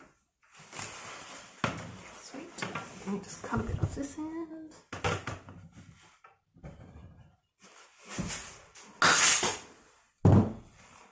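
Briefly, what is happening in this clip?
Scattered rustling and knocking from handling foam pool noodles and wire.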